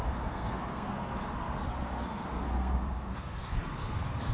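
A small songbird singing a quick, repeated two-note phrase, a high note then a dip, in two runs about a second apart, over a steady low rumble.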